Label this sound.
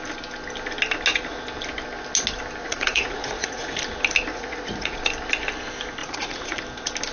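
plastic film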